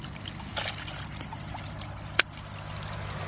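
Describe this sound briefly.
Water trickling and small fish flapping in a lifted mesh net, with two sharp clicks.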